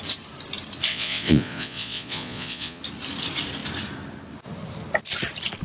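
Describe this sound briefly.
A kitten playing with a feather wand toy on a wooden floor: a small bell jingling in bouts, the toy's crinkly streamers rustling, and paws scrabbling, with a few soft thumps as it pounces.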